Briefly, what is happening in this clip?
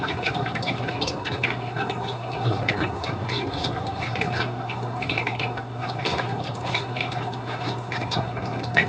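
Aquarium filter outflow pouring into shallow tank water, a steady trickle of many small splashes and drips over a constant low motor hum.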